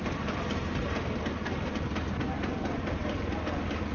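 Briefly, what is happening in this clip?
A vehicle engine idling steadily under the voices of a crowd talking.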